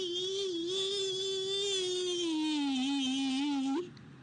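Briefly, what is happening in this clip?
A man singing loud, long held notes.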